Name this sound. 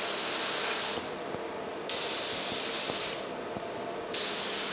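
spray gun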